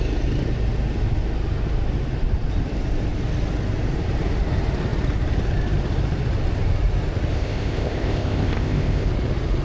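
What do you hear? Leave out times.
Motorbike riding through town traffic.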